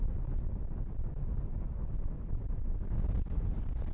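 Airflow in flight under a paraglider hitting the microphone: continuous low wind noise.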